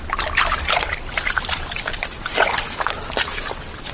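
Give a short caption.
Hands squelching and splashing through wet mud and shallow muddy water while grabbing eels: a run of irregular wet splats and slops.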